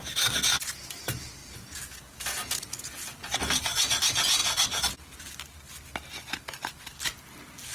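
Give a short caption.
A rasp worked quickly back and forth over a hickory axe handle, in rough scraping strokes that shave the wood.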